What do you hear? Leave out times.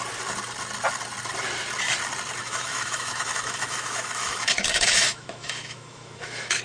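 Bent copper wire of a battery-and-magnet (homopolar) motor spinning on top of an AA battery, its ends rubbing and rattling against the battery and the magnet in a steady noise.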